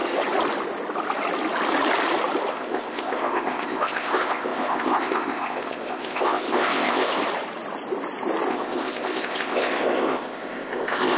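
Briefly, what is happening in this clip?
Steady rushing noise of flowing water, like a stream, wavering slightly in level.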